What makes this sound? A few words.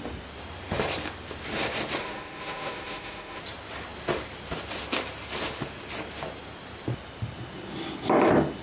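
kitchen tap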